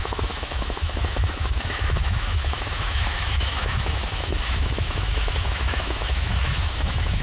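Skis sliding over packed snow with a steady hiss, under the low rumble of wind buffeting the microphone, with scattered small clicks.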